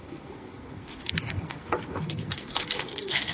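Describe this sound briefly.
Football trading cards being handled and shuffled in the hand.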